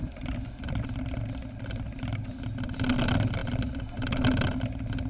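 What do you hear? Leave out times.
Car driving at town speed heard from inside the cabin: steady engine hum and tyre rumble on the road.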